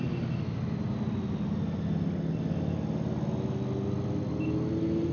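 A steady low mechanical hum made of several held tones, one of which slowly rises in pitch near the end.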